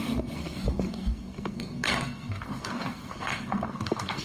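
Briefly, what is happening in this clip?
Irregular knocks, clacks and rustling of plastic box fans being handled and moved about on a wooden floor, with the handheld phone's own handling noise.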